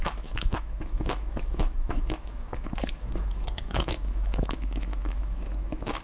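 Close-miked biting and chewing of a frozen ice cream bar's hard dark coating: a run of sharp, crackling crunches.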